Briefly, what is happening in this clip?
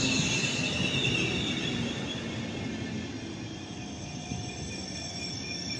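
Electric passenger train, a PKP Intercity Siemens Taurus (EU44 Husarz) locomotive hauling IC coaches, rolling past close by along the platform.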